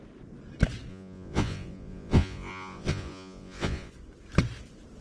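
A chunk of coral chopped into hard-packed sand, seven dull strikes about three-quarters of a second apart, breaking up the sand for digging.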